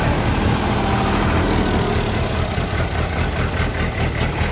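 SAME 503 tractor's diesel engine idling steadily. A regular clicking of about five a second comes through more clearly in the second half.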